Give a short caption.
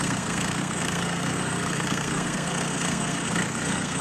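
Tractor diesel engine running steadily under load as it pulls a tine cultivator through dry, hard field soil, heard close up from the driver's seat.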